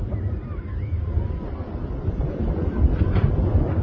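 Wind buffeting the microphone outdoors, a steady low rumble, with a few faint high gliding whistles in the first second and a half.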